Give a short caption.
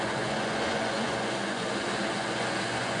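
Large six-rotor crop-spraying drone with 30-inch propellers hovering and flying overhead: the steady hum of its electric motors and propellers, several tones wavering slightly as it moves.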